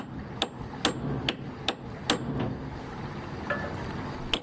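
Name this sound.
hammer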